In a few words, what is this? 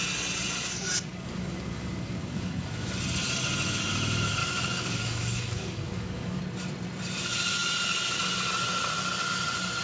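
bandsaw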